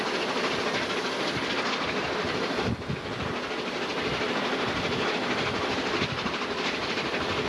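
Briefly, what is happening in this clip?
Narrow-gauge NG15 steam locomotive under way, heard from inside its cab: a steady, dense clattering rumble from the running engine and its wheels on the rails.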